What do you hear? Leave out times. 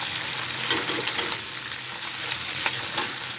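Pre-boiled pork pieces sizzling as they fry in hot oil in an aluminium wok.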